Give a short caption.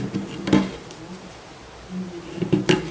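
A handful of short, sharp clicks and small knocks from a wooden toothpick being handled, pushed into a screw hole in a wooden board and broken off.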